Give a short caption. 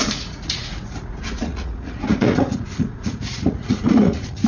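Wooden tabletop being handled and set onto its wooden frame: scattered knocks, rubs and scrapes of wood on wood.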